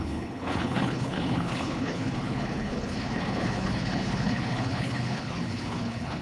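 Oxy-acetylene welding torch flame burning steadily on a copper sheet: a continuous hiss over a low rumble.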